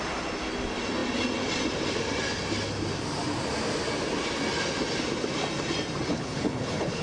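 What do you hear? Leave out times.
Intercity passenger coaches rolling slowly past along a station platform: a steady rumble with a high wheel squeal that comes and goes.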